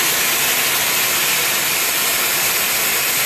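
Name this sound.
steam locomotive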